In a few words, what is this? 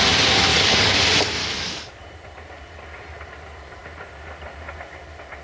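train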